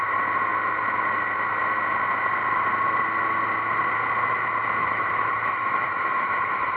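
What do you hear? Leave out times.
Motorcycle engine running steadily at cruising speed, heard from on board the bike, over wind and road rush.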